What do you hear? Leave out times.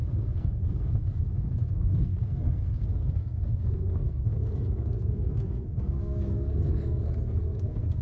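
Car driving on an unpaved dirt road: a steady low rumble of engine and tyres on the rough surface.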